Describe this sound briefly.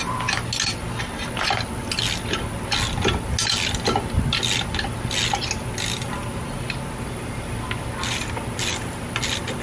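Irregular metallic clinks, clicks and scraping of a wrench working on a car's disc brake caliper.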